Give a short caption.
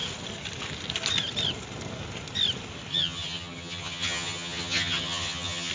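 Small open wood fire crackling with scattered sharp pops.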